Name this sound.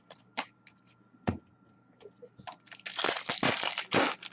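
card pack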